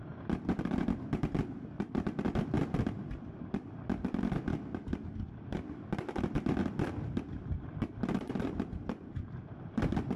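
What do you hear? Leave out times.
Fireworks display.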